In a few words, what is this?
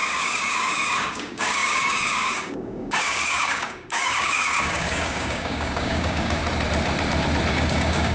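motorcycle engine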